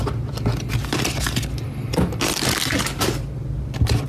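Pokémon trading cards being handled and set down on a pile: a few light taps and a short crinkly rustle a little past halfway.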